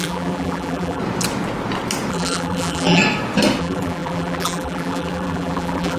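Tableware clinking as a serving bowl of greens is tipped over a plate and handled: scattered light taps, then two sharp clinks about half a second apart roughly two and a half seconds in.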